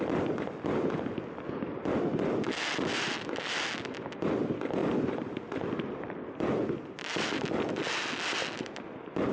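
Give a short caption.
Lesli Mammoth 288-shot, 25 mm fireworks battery firing: a continuous rapid string of launch thumps and shell bursts.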